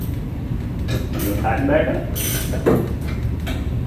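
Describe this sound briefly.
Metal hardware being handled as the blade nuts go back onto the underside of a walk-behind rotary mower.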